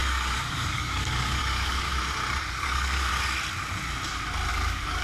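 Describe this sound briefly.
Go-kart engine running on a lap, heard from the driver's seat, its pitch rising and falling as the kart speeds up and slows for corners.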